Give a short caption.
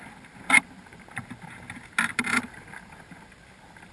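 Muffled underwater noise heard through a sealed camera housing, broken by irregular sharp clicks and knocks as crabs clamber over the crab pot and the camera. The louder knocks cluster in the first two-thirds.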